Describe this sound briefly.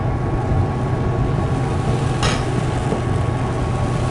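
Buckwheat galette batter sizzling in olive oil in a hot frying pan.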